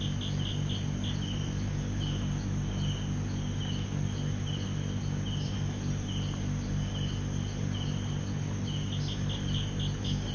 Khrongkan Thanon Nai Mu Ban Mai Ngae Rd, Tambon Chong Kham, Amphoe Mueang Mae Hong Son, Chang Wat Ma - Atmo Resort Mae Hong So
Morning atmosphere in the woods near Mae Hong Son. Not much happening.